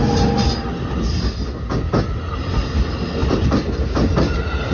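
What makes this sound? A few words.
passenger train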